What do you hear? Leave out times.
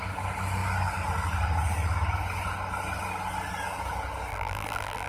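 Heavy earthmoving machinery at work.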